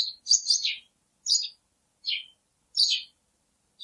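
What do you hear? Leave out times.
A small bird chirping repeatedly.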